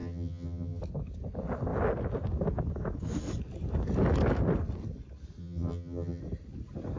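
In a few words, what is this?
wind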